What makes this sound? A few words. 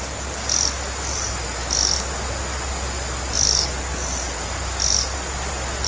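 animal chirping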